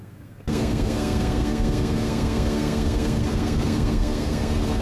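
Outboard motor on an inflatable boat running steadily under way. It cuts in abruptly about a second in, with a steady rushing noise beneath the motor's hum.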